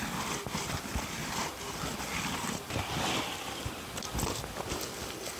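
Gloved hands scooping loose soil from a plastic bucket and packing it into an earth trench: a steady rustle and crumble of dirt, with a sharp knock about four and a half seconds in.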